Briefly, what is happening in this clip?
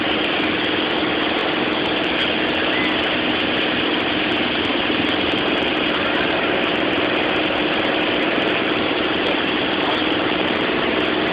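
Steady, loud drone of a light airplane's engine and propeller heard from inside the cabin in flight, with a constant hum under it.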